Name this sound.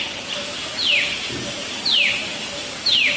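bird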